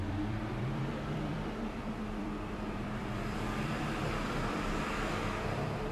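Background noise under a steady low hum, swelling for a couple of seconds past the middle, with no speech.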